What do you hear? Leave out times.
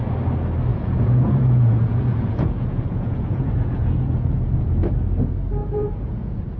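Steady low rumble of a car engine running.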